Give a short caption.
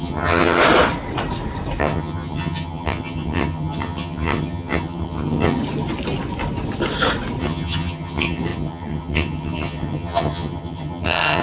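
Close-up eating sounds: fingers mixing and squishing rice and dal on a steel plate, with chewing and soft wet clicks throughout.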